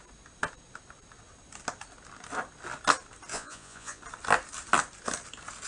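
Cardboard packaging being handled and torn open: a scatter of short crackles, taps and tearing snaps as perforated cardboard compartment doors on a toy playset are pulled open. The loudest snap comes a little past two and a half seconds in, and two more sharp ones come close together around four and a half seconds in.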